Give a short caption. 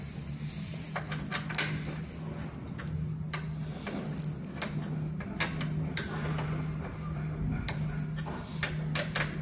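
Metal Allen keys clinking and plastic parts clicking while a bracket is fitted to a treadmill's rear end cap: irregular sharp clicks and clinks over a low steady hum.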